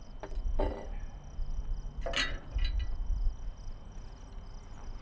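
Scattered knocks and one louder clank about two and a half seconds in, from parts and tools being handled on a band sawmill during a blade change. Insects chirp steadily in the background.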